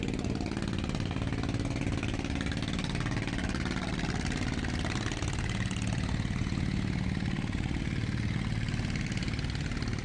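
Ro-ro ferry's engines running steadily at berth: a deep, even engine hum with a rushing noise over it.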